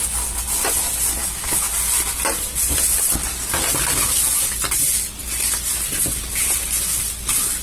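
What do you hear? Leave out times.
Thin nylon raincoat fabric rustling and swishing irregularly as it is pulled through to turn it right side out and smoothed flat by hand on a table.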